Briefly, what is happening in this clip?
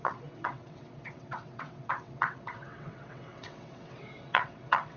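A cooking spoon clinking and tapping against pots and pans on the stove, in irregular light clicks, over a faint steady hum.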